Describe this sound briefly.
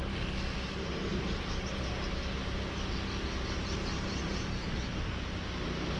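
A motorcycle engine running as the bike pulls away and rides along, its pitch shifting with speed, under a steady rush of wind and road noise.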